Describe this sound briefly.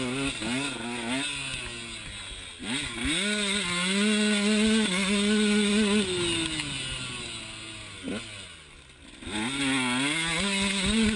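2013 KTM 150 XC two-stroke dirt bike engine under hard riding, revving up and down through the gears.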